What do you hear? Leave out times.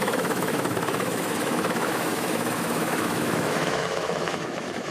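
Navy Seahawk helicopter hovering low overhead.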